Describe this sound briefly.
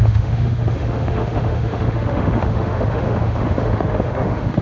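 A small vehicle's engine running at a steady speed with a constant low hum, under rough wind noise.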